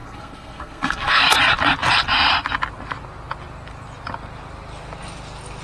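A scraping, rustling burst with a couple of sharp clicks, lasting about a second and a half, as objects are handled; a single click comes before it.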